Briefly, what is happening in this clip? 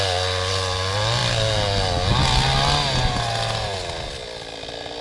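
Two-stroke chainsaw cutting into a tree, its engine note wavering up and down under load.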